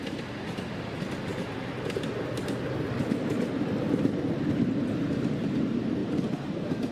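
Miniature railway train with passengers riding on the cars rolling along a raised track and passing close by. It is a steady low rumble with scattered clicks, growing louder to a peak about halfway through and then fading as it moves away.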